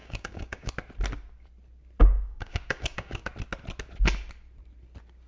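A tarot deck being shuffled by hand: quick runs of sharp card snaps and clicks, broken by a few dull thumps, dying away about four and a half seconds in.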